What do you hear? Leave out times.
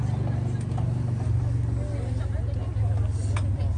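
A steady, low engine hum with a fine regular pulse, like a motor idling, under quiet murmuring voices.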